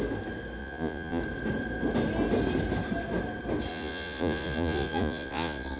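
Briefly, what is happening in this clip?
Train heard from inside the car, rolling slowly over track and points: a steady running rumble with irregular knocks and a constant whine.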